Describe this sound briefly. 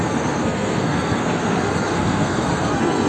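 Rushing of a river in flash flood, a wide torrent of muddy floodwater, as a steady, even noise with no break.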